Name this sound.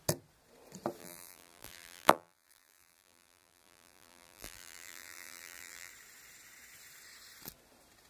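fidget spinner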